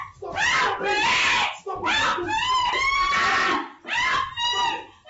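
A woman screaming loudly: about five long, high-pitched screams in quick succession, with only short breaths between them.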